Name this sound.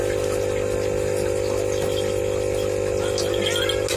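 hamster cage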